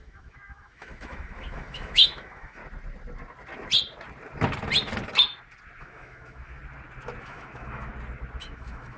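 House finches in a cage giving a few short, sharp rising chirps: one loud chirp about one and a half seconds in, then a cluster of three or four about halfway through. Wings flutter as the birds fly between perches.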